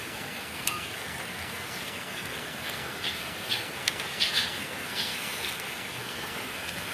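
Steady hiss of background noise with a few light clicks and taps as a laptop battery pack's cylindrical lithium cells and casing are handled and pulled apart.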